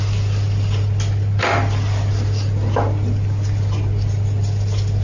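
Steady low hum under light handling of a stainless steel orthodontic wire and tools, with one sharp click about one and a half seconds in and a fainter click about a second later.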